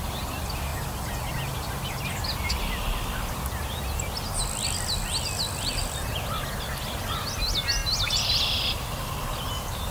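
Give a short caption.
Wild turkey yelping.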